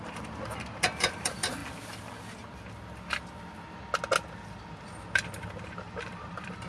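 Scattered sharp clicks and light knocks of a screwdriver working the screws of an HEI distributor cap and its coil, over a steady low hum.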